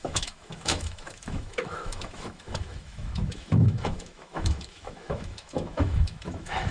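Footsteps over the rocky, debris-strewn floor of a mine tunnel: irregular clicks and knocks with low thuds, the loudest thud about three and a half seconds in.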